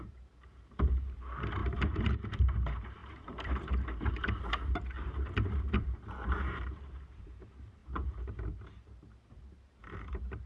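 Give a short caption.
Snipe sailing dinghy under way: wind buffeting a deck-mounted microphone and water washing along the hull, with many sharp knocks from the boat and its gear.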